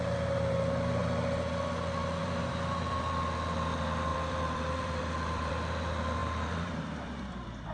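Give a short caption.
Kubota M6040SU tractor's diesel engine running under load as it works a flooded rice paddy on steel cage wheels, with a steady whine over the engine note.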